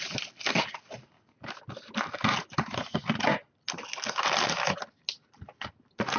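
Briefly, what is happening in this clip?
Plastic wrap and cardboard rustling and crackling in irregular bursts as a sealed Bowman Sterling football card box is unwrapped, its lid opened and the packs inside handled.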